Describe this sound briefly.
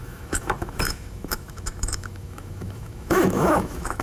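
Zipper on a Bestop fabric sport bar sleeve being zipped closed from the bottom up in a series of short pulls, with scrapes and clicks of the fabric and slider between them.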